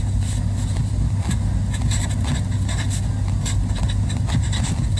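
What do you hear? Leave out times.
Marker pen writing Chinese characters by hand on paper: short, irregular scratches and taps of the felt tip as each stroke is made, over a steady low hum.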